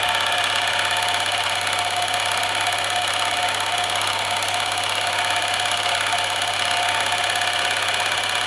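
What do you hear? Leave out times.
Steady mechanical whirring drone, like a small motor running, holding several constant tones over a hiss.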